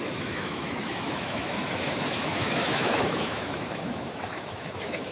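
Sea surf breaking and washing in over a shallow sand beach. The rush swells to its loudest about halfway through, then eases.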